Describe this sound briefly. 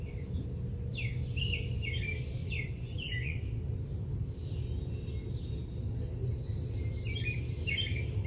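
Several songbirds chirping and singing in repeated quick phrases, with short high whistled notes, over a low steady rumble.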